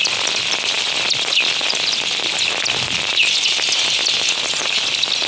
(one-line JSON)
{"title": "Fjallsárlón, Iceland - Glacier Lagoon", "date": "2015-07-20 17:48:00", "description": "Ice from glacier melting in lagoon. Recorded with two hydrophones", "latitude": "64.02", "longitude": "-16.38", "altitude": "15", "timezone": "Atlantic/Reykjavik"}